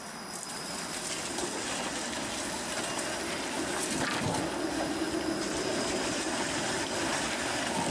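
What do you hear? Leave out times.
TTC Flexity Outlook streetcar running past, a steady rumble with held electric whining tones.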